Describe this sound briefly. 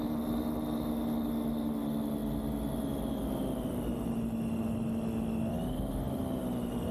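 Vittorazi Cosmos 300 single-cylinder two-stroke paramotor engine and three-blade propeller running steadily at cruise power in flight.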